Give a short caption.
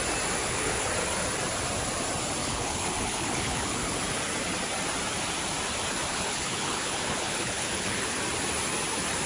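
Rushing water of a stream flowing over rock, a steady even rush.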